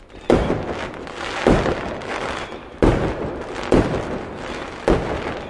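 Fireworks going off: seven sharp bangs, roughly one a second with two close together near the end, each trailing off in a rumbling echo.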